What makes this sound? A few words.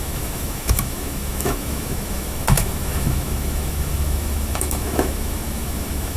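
computer mouse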